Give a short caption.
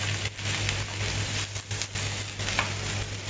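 Green beans, carrots and chicken sizzling in oil in a nonstick frying pan as they are stir-fried, with scattered light clicks of a slotted spatula against the pan over a steady low hum.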